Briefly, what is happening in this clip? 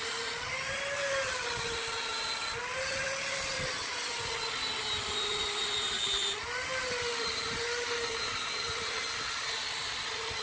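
Angle grinder with a sanding disc whining as it sands a turned wooden piece spinning on a lathe. The whine wavers, rising briefly several times.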